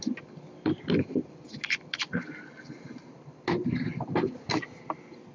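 About a dozen light, irregularly spaced clicks and taps from handling hobby paint supplies, with a small cluster of them around two seconds in.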